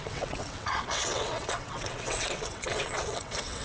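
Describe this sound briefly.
Close-miked wet biting and chewing of braised lamb intestine, with scrapes as the meat is pulled apart by gloved hands.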